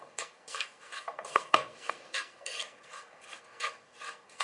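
Wooden spatula scraping damp sugar around a non-stick frying pan, gritty strokes about three times a second, with one sharper click of the spatula a little under two seconds in.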